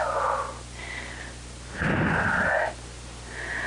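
A woman breathing out hard during exercise, close to a clip-on microphone: a short exhale at the start, a louder one about two seconds in with a low buffeting of breath on the mic, and a faint one near the end.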